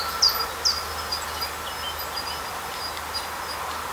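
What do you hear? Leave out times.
Meridian electric multiple-unit train running away into the distance, its rolling noise and a steady high whine fading out.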